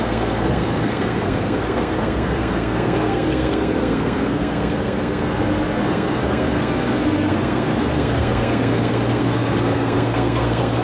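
Komatsu PC78US hydraulic excavator's diesel engine running steadily while it works, a constant engine drone with a low hum and no change in pitch.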